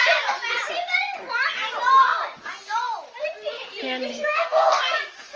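Several young children shouting and squealing over one another as they play, a constant overlapping clamour of high voices with no clear words.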